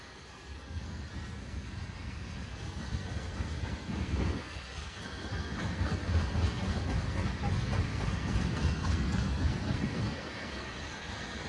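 Tank cars of a CSX freight train rolling past on the rails: a steady low rumble of wheels on track with irregular clicks. It swells toward the middle and eases a little near the end.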